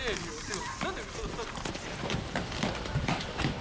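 Hard clomping footsteps of ski boots, a regular train of knocks about three or four a second that starts about two seconds in and grows louder, after a voice heard at the start.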